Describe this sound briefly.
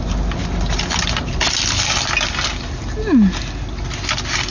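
Aluminium foil wrapping crinkling in several short bursts as tacos are handled and eaten.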